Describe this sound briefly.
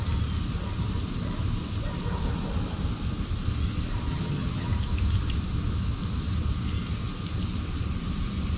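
Steady chorus of crickets over a low steady rumble.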